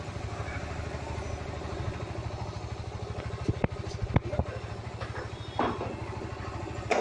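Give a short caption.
Yamaha R15 V2's 150 cc single-cylinder four-stroke engine idling through an open HP cone air filter fitted in place of the stock airbox.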